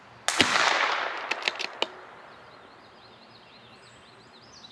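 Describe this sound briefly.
CZ 457 MTR bolt-action .22 LR rifle firing ELEY Match ammunition.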